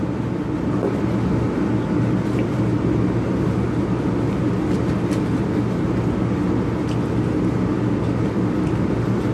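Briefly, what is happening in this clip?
A steady low hum, with a few faint, sharp clicks and ticks from eating with a spoon out of a foil tray.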